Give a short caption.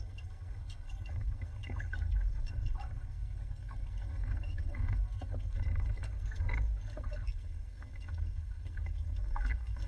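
Steady wind rumble on the microphone over water slapping and splashing against the hull of a small outrigger fishing boat, with irregular light knocks.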